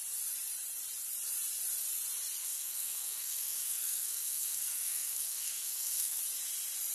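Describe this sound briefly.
Steam cleaner jetting steam, a steady high-pitched hiss.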